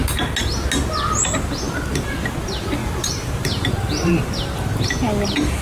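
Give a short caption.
Metal spoons clinking against a cooking pot and small bowls in a scattering of sharp clicks, with birds chirping in the background.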